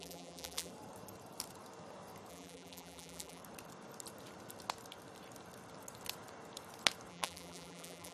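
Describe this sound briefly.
Wood fire crackling: burning logs give irregular sharp pops and snaps over a soft steady hiss.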